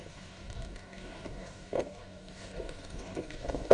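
Low rumbling handling and wind noise on a moving action camera's microphone, with a sharp knock about halfway through and a louder one at the end.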